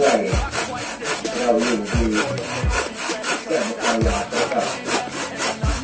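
A narrow hand-held saw blade sawing into a block of wood with quick, even back-and-forth strokes.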